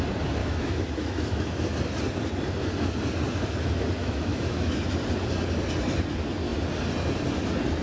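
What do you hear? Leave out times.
Freight train cars rolling past: a steady rumble of steel wheels on the rails, with a clickety-clack of wheel sets passing over rail joints.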